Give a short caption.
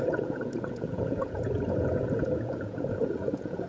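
Scuba diver's exhaled air bubbling out of the regulator underwater.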